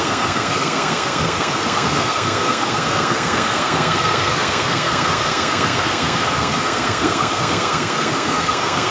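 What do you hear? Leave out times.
Steady rush of water from a jungle waterfall and stream, with a thin high-pitched tone held steady through it.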